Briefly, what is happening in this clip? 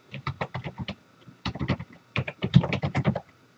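Typing on a computer keyboard.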